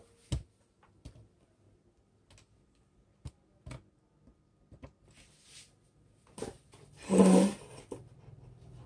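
Handling noise from handheld wireless microphones being picked up and switched on: scattered clicks and knocks, with a loud thump about seven seconds in. A low hum swells near the end and fades.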